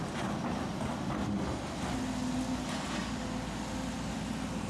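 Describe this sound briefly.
Kobelco excavator's diesel engine running steadily while it loads sand and rock into a dump truck. Sharp knocks come now and then from stones striking the truck's metal screen and bed.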